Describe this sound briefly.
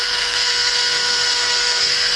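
CNC milling spindle running as a 6 mm two-flute HSS end mill takes a light 0.1 mm surfacing pass across a raw bronze block: a steady high whir.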